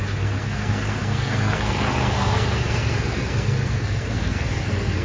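Street traffic: a motor vehicle's engine humming steadily, swelling a little about one and a half to two and a half seconds in.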